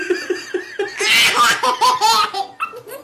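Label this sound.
baby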